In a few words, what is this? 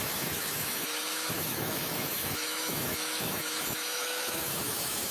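angle grinder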